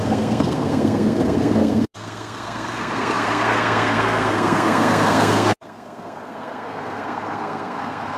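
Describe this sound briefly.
Skoda Karoq compact SUV driving, its engine hum and tyre noise on paving and asphalt.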